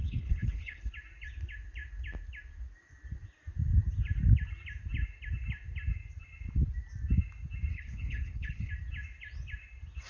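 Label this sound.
bird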